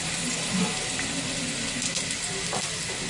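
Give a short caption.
Garlic cloves frying in hot mustard oil in a pan on a reduced flame.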